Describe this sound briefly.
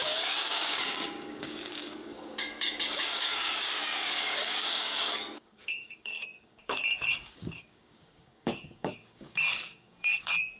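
Cordless drill working on a welded steel tube frame, running in three long, loud runs with a high metallic squeal that rises and falls.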